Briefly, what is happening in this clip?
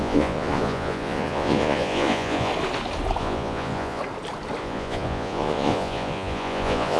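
Sea waves washing and splashing among concrete tetrapod blocks of a breakwater.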